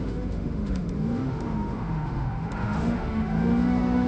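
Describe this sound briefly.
Twin-turbo LSX V8 in a Chevelle running hard on a road course. The engine pitch climbs through the gears again and again and drops away under braking.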